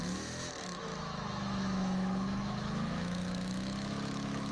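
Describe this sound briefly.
Car engine revving hard during a burnout, held at high revs while the rear tyres spin.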